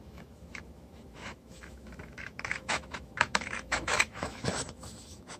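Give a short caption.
Scissors cutting green A4 paper, a string of irregular crisp snips as the blades close through the sheet along a printed outline.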